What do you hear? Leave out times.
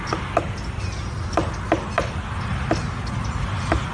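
Pileated woodpecker pecking at a bat house: about a dozen sharp, separate knocks at an uneven pace, each with a short hollow ring.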